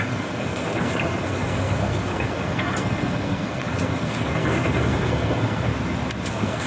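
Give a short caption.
Chestnut-roasting kettle with its stirring arm churning hot river sand: a steady mechanical hum and hiss of moving sand, with frequent sharp clicks and rattles as a wire-mesh scoop digs through the sand and knocks against the pan.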